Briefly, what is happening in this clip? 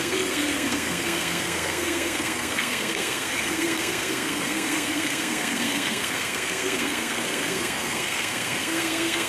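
Steady wash of running water.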